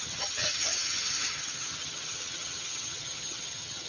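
Steady hiss, with a few faint knocks in the first second and a half.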